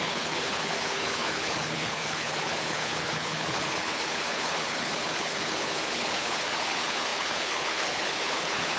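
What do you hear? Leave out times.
Cabin noise of a high-wing light aircraft in flight: the piston engine and propeller drone steadily under a constant rush of air.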